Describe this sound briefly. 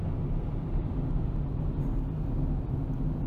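Car driving along a highway, heard from inside the cabin: a steady low hum of engine and tyre noise.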